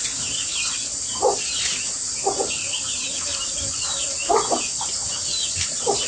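Chickens clucking softly, a handful of short clucks spaced a second or two apart, over continuous high chirping and a steady high hiss.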